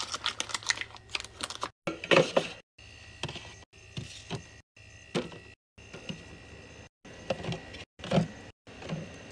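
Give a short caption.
Restocking sounds: plastic yogurt cups, yogurt tubes and bottled drinks set down and shuffled into a fridge and a plastic bin. A quick run of taps, clatters and packaging crinkles, chopped by many short silent gaps, with a few sharper knocks standing out.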